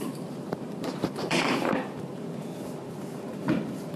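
Handling noise from a child moving at a wooden table: a few light knocks and taps, and a short loud rustle about one and a half seconds in.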